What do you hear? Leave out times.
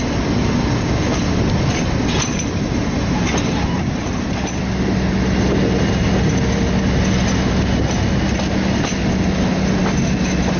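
Diesel locomotive heard from its own cab window while running along the line: the engine works steadily under power, with wheel clicks over the rail joints and rushing air.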